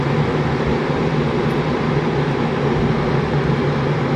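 Electric kettle heating toward the boil: a steady rushing noise with a low hum underneath.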